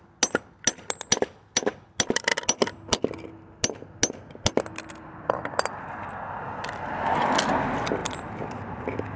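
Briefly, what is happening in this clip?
Hammer striking the steel core of a microwave oven transformer to knock it apart and free the copper winding.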